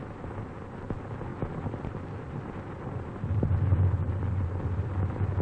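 Hiss and crackle of an old optical film soundtrack, with a low rumble of thunder coming in about halfway through and lasting a couple of seconds.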